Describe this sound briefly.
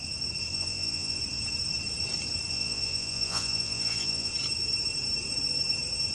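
Insects calling in a steady, unbroken high-pitched drone.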